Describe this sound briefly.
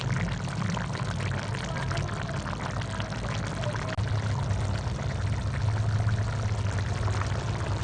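Crab and okra curry simmering in a clay pot on a gas stove, a steady bubbling hiss.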